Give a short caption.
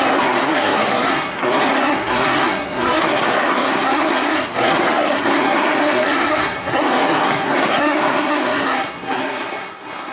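Electric bench riveting machine running steadily as rivets are set in wooden knife handles.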